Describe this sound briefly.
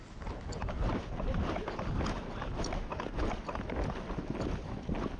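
Horse's hoofbeats on sand arena footing, heard close from the saddle.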